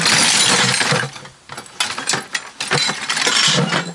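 A bucket of scrap brass and copper pipe fittings tipped out onto a rug. The metal pieces pour out in a dense clatter for about a second, followed by scattered single clanks as pieces settle and are shifted.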